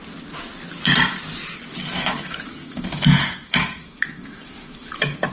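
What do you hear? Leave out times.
Metal spoon clinking and scraping against a plate while scooping up scrambled eggs: a couple of sharp clinks.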